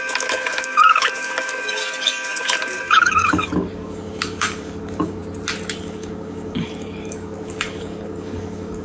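Wet squelching and patting of a hand kneading chicken pieces in a thick spice marinade in a steel bowl, busiest in the first half, then a few soft taps and scrapes of a wooden spatula in the bowl over a steady low hum.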